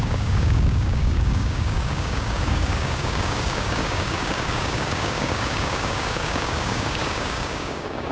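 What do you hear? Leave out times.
Heavy rain pouring down in a dense, steady hiss.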